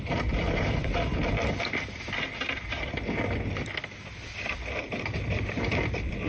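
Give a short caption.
Dwarf hamsters digging and scrabbling through wood-shaving bedding: faint, irregular rustling and crackling of the shavings.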